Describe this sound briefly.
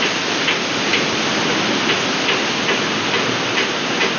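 Surf breaking on a beach: a steady rushing roar that swells and falls back as waves break.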